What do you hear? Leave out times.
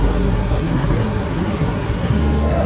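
The flooded Kali Gandaki river rushing past in a steady, loud roar of churning muddy water.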